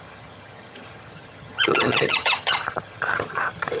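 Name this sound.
parrot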